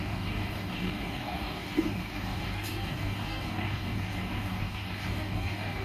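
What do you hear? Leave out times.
Steady low machine hum at a tyre-changing machine.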